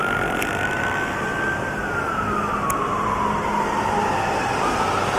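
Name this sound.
siren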